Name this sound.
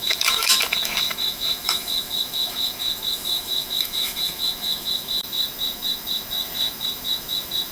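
air rifle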